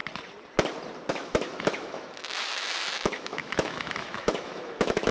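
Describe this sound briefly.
Professional fireworks cake firing: a rapid, uneven series of sharp launch thumps and bursting bangs, with several stretches of dense crackling where crackle stars break in the sky.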